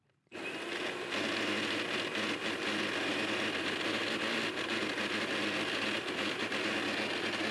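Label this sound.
chainsaw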